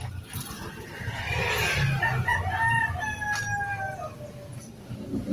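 A rooster crowing once: one long call of about two seconds that drops in pitch at its end.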